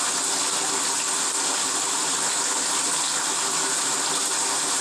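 Bath tap running steadily, water pouring into a bathtub as it fills: a constant, even rush.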